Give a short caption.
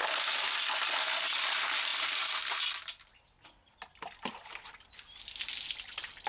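Washing up with water.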